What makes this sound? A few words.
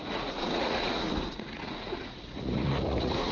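skis on snow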